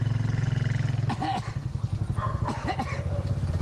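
Motorcycle engine running steadily with a fast, even beat. In the middle it grows weaker for a couple of seconds while a few short calls that rise and fall in pitch, like voices, sound over it.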